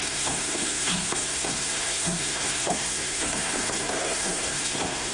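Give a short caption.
Steam locomotive, a GWR 4200 class 2-8-0 tank engine, giving off a steady hiss of steam as it works its train.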